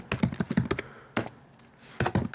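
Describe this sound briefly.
Typing on a computer keyboard: runs of quick key clicks broken by short pauses.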